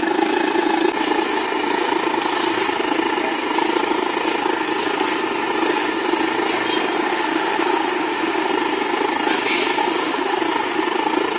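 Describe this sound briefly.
Banana slices deep-frying in a large iron wok of hot oil: a steady sizzle over a constant low roar from the stove's burner, with a couple of light clinks of the metal ladle.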